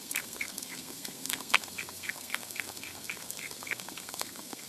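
Kitten chewing on the rim of an orange plastic lid: a quick series of small sharp clicks, about four a second.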